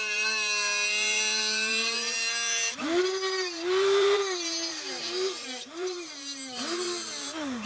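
Angle grinder with a cutoff wheel rough-cutting a knife blank out of 3/16-inch O1 tool steel. The motor's whine holds steady for about three seconds, then keeps dipping and recovering in pitch as the wheel works through the steel.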